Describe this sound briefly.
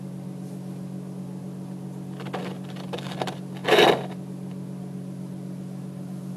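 A steady low electrical-sounding hum, made of several fixed tones.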